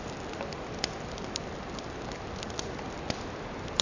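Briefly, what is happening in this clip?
Wood campfire crackling under a hanging cast iron pot: a steady hiss with scattered sharp pops, a few of them loud.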